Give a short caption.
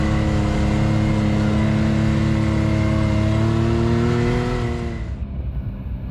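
A vehicle engine running at steady revs under way.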